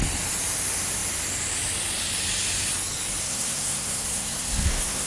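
Yamasu 2 HP oil-free twin-head air compressor running, a steady loud airy hiss over a faint low motor hum.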